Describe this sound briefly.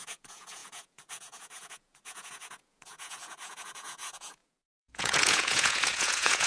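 Felt-tip pen writing on lined paper: a run of scratchy strokes with short pauses between them.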